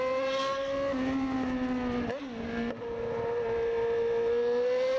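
Yamaha XJ6's inline-four engine through an aftermarket 4-into-1 straight-pipe exhaust, pulling under throttle while riding. The engine note rises and falls with quick dips at gear changes around two and a half and three seconds in, then climbs steadily toward the end.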